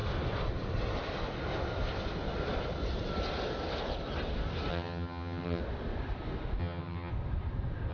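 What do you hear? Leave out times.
Boeing 757 jet airliner on final approach with its landing gear down, its two engines giving a steady deep roar with a high fan whine.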